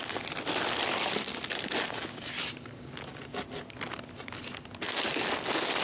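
Black plastic bag crinkling, with dirt and gravel scraping, as a gloved hand scoops backfill out of it for a post hole. It eases off about two and a half seconds in and picks up again about four and a half seconds in.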